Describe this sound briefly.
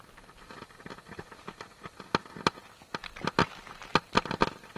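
Footsteps crunching on loose river gravel and cobbles.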